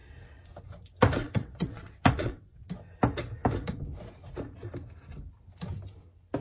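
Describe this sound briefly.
Irregular small metallic clicks and knocks, with some rustling, as braided stainless water supply lines and their nuts are handled and threaded on by hand to reconnect a bathroom faucet.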